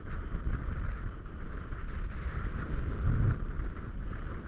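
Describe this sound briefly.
Mountain bike descending a dirt singletrack: tyres rumbling and rattling over the rough trail.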